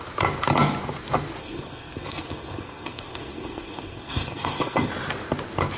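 Sparse light clicks and taps of small metal parts being handled, as locking pliers squeeze a pin into the bucket linkage of an all-metal scale excavator kit. A few ticks come close together a little after four seconds in.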